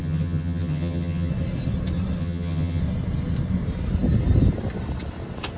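Jeep Wrangler Rubicon's 4.0-litre inline-six idling steadily, heard from inside the cabin, with a few faint clicks.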